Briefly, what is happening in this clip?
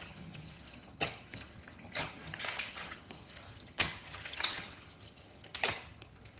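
Hands kneading, squeezing and stretching slime mixed with foam beads and clay: irregular sticky crackles and clicks.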